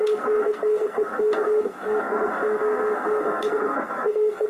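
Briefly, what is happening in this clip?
Morse code (CW) signal on the 40 m amateur band, received on an Icom IC-735 HF transceiver: a low keyed beep sending a steady run of dots and dashes. Under it is band-limited receiver hiss with occasional static clicks.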